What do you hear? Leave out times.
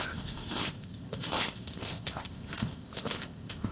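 Clear plastic comic-book bags crinkling and crackling as bagged comics are handled and shuffled, in a string of short, irregular rustles.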